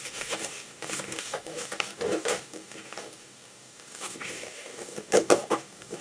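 A sheet of paper being folded and creased flat against a tabletop by hand: soft, faint rustling and sliding of paper, with two louder short crinkles a little past the middle.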